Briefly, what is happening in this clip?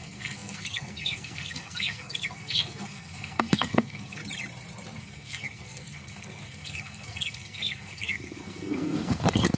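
Budgerigar moving about in a wooden nest box: scattered soft chirps and scratchy ticks and taps on the wood, with a few louder knocks, over a faint steady high whine.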